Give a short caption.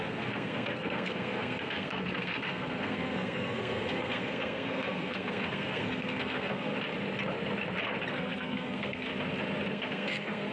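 2005 Volvo EC240BLC hydraulic excavator's diesel engine running steadily while its hydraulics move the boom, stick and thumbed bucket.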